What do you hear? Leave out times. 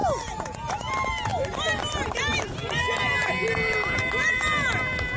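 Spectators cheering a goal at a youth soccer game.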